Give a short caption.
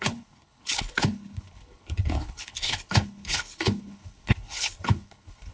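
Stack of 1989 Fleer cardboard baseball cards being thumbed through one card at a time, the cards sliding and flicking against one another: a run of soft, irregular swishes and clicks.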